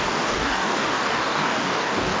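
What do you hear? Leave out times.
Steady rush of a mountain stream's flowing water, an even unbroken hiss.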